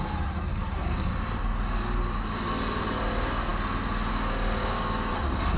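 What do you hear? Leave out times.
Engine of a homemade 4x4 backhoe excavator running steadily while its hydraulic arm is worked.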